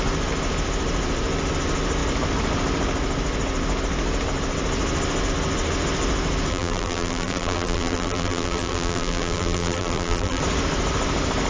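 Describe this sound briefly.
Helicopter in steady flight: a loud, unchanging drone of rotor and engine with a few steady humming tones over a heavy low rumble.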